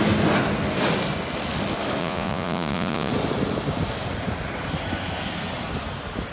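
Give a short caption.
Scania fire truck's diesel engine running steadily at low revs.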